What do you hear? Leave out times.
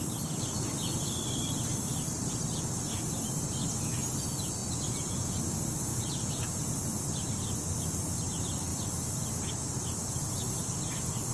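City park ambience: a steady, shrill chorus of insects, with small birds chirping now and then over a low, steady rumble of city traffic.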